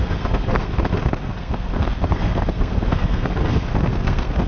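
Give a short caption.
Steady wind noise on the microphone at freeway speed, with the 2016 Honda CB500X's parallel-twin engine running underneath it.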